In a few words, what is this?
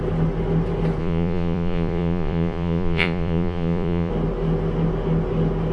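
machine hum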